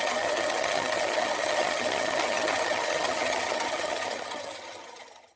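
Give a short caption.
Frister + Rossmann 1080 electric sewing machine stitching through several layers of denim and other heavy fabric, in four separate runs.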